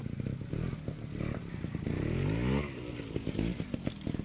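Trials motorcycle engine pulsing at low revs, with one rev that rises for about a second and drops back about two to three seconds in, as the bike works over rocks.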